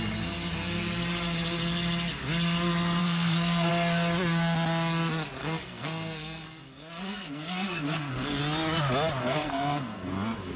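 Mini dirt bike engine running at high revs, held steady for a few seconds, then easing off about five and a half seconds in and revving up and down repeatedly as the throttle is worked.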